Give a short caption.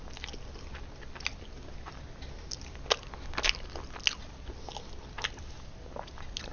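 A person chewing a mouthful of rice and curry, with frequent sharp wet mouth clicks and smacks, over a low steady hum.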